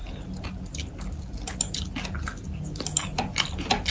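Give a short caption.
A person chewing while eating meat off the bone and rice by hand, with many small scattered clicks and taps, over a steady low hum.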